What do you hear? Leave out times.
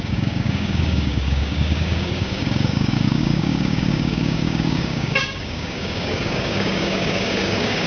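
A Mitsubishi Fuso truck's diesel engine working hard as the truck climbs a slippery mud slope under a heavy load.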